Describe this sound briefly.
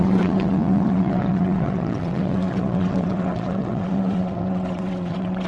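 Steady drone of a motorboat engine running on the river, with intermittent splashes from a hooked pink salmon thrashing at the surface.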